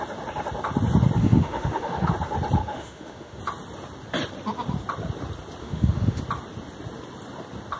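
Kiko goats bleating softly: a few short, low calls spread through the seconds, strongest about a second in and again around six seconds.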